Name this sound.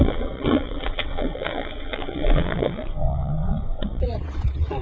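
fish splashing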